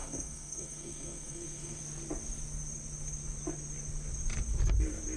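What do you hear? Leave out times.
Night insects, cricket-like, trilling steadily at a high pitch, over a low steady hum.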